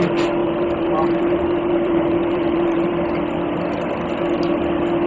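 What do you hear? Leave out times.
Screw oil expeller running, a steady machine hum with one constant mid-pitched tone over a noisy churn, and a few faint ticks.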